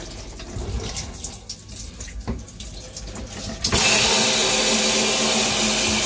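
Hand-held RV shower head running water into a fiberglass tub: a faint trickle on its low-flow setting, then about four seconds in a sudden switch to full spray, a steady loud hiss of water on the tub.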